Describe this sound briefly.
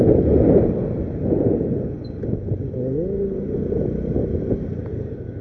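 Motorcycle riding slowly with its engine running and wind buffeting the microphone, a continuous low rumble that grows louder in two stretches.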